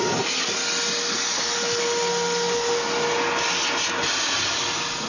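Wet/dry shop vac running with a steady whine and a rushing hiss of air, just after a wad of hair was cleared from its air path. It stops with a click near the end.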